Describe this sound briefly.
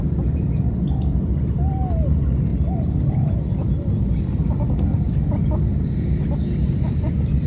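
Outdoor field ambience: a steady low rumble.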